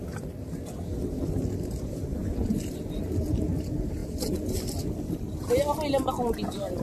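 Wind on the microphone over the low rumble of the tour boat's engine, with a few sharp knocks on the deck and hull. A voice calls out briefly about five and a half seconds in.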